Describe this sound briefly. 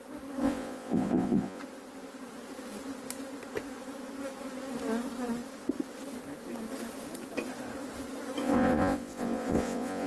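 Honeybees buzzing around an opened hive: a steady hum with individual bees passing close by again and again, each pass swelling and sliding in pitch.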